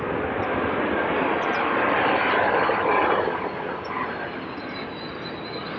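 Passenger plane cabin noise: a steady rush of jet engines and airflow that swells for a few seconds, then eases back to an even level.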